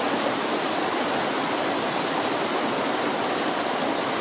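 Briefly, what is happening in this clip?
Himalayan river water rushing in a steady, unbroken stream.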